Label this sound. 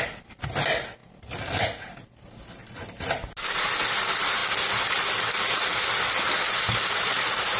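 knife chopping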